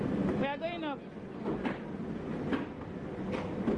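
Busy indoor market hubbub of background voices and a steady rumble. A voice calls out briefly about half a second in, and a few sharp knocks come at roughly one-second intervals.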